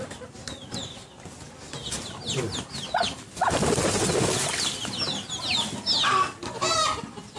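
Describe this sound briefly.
Poultry calling repeatedly in short wavering clucks and chirps.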